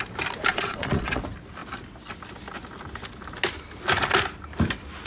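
Hard plastic clicks and knocks from handling and fitting a Dyson DC25 cleaner head onto the vacuum's yoke. A few sharp clicks come about four seconds in.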